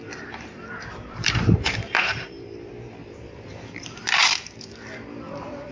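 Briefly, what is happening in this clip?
A kitchen knife cutting through ripe watermelon: crisp cracking and crunching as the flesh and rind split, about six cuts at irregular intervals.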